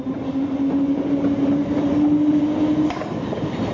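Approaching diesel locomotive, its engine note rising slightly in pitch and growing louder, over a rumble of train noise. A single sharp click comes about three seconds in.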